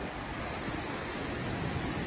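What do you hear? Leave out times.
Wind buffeting the microphone in uneven low gusts over a steady rushing outdoor noise.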